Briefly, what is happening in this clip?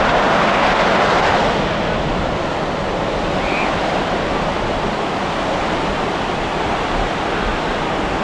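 Ocean surf washing up the beach.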